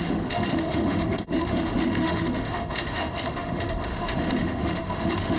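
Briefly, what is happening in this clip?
Continuous rattling and rumbling during the 2011 Tōhoku earthquake: dense rapid clicking over a low rumble and a steady hum, with a few brief drop-outs. It is the sound of the camera and its surroundings being shaken by the quake.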